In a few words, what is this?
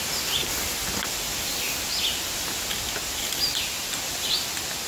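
hand tool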